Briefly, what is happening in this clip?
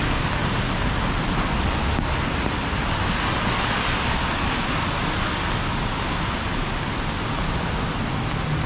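Heavy rain falling steadily on a city street, with the hiss of car tyres on the wet road swelling and fading several times as vehicles pass.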